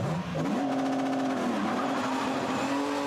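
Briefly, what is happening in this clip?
Competition cars at full throttle, engines revving up and down through gear changes and corners.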